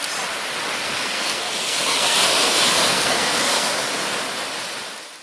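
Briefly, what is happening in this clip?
Small ocean waves breaking and washing up onto a sandy beach.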